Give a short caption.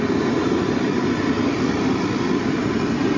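Steady low roar of a gas stove burner firing under a frying kadai, unchanging throughout.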